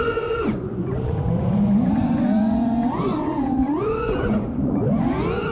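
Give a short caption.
A 5-inch FPV quadcopter's four T-Motor F60 Pro IV 1950 kV brushless motors whining, the pitch jumping up and falling back with each throttle punch.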